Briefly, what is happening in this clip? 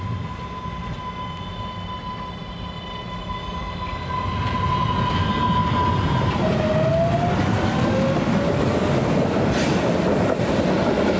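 MBTA Green Line Type 8 light rail train passing slowly over a crossing: a steady electric whine from its traction inverters.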